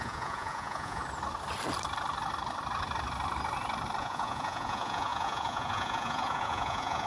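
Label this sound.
model train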